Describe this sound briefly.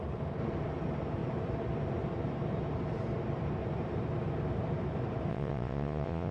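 Kenworth W900L semi truck running steadily down the highway: constant engine drone and road rumble with a steady hum.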